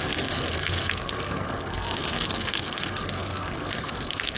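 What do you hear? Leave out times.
Hands swishing and rubbing red rice in water in a steel pot.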